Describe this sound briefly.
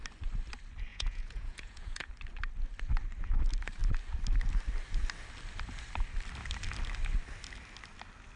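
Rough sea water splashing and sloshing against a sea kayak, with spray crackling in many sharp clicks and a steady hiss of wind-blown chop.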